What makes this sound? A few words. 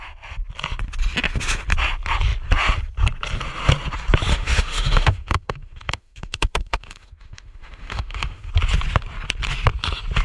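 skis on snow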